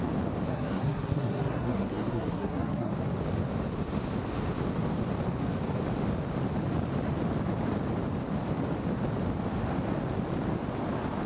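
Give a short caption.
Steady wind noise on the microphone mixed with the rush of water and motor of a small outboard-powered fishing boat running at speed.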